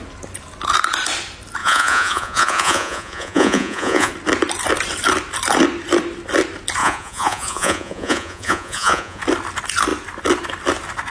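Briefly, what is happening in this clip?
Chunks of hard ice bitten and crunched between the teeth.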